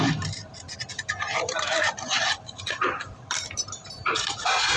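Irregular scraping and scratching of a tool on a smartphone's stripped mid-frame as old adhesive residue is cleaned off, with a few light clicks a little past halfway.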